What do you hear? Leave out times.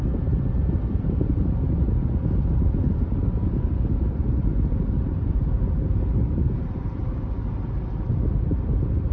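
Car cruising at highway speed, heard from inside the cabin: a steady low rumble of tyre, road and engine noise.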